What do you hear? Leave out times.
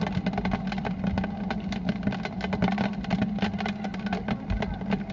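Outdoor sports-field ambience: distant shouts from players and spectators over dense crackling noise on the microphone and a steady low hum.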